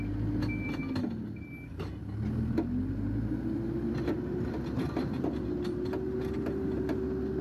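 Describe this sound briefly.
Hidromek 102B Supra backhoe loader's diesel engine revving up and dropping back again and again under the load of pushing through mud. Its reversing alarm beeps in three spells.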